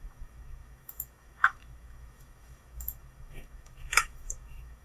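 A few sharp computer mouse clicks, spaced irregularly, over a faint low steady hum.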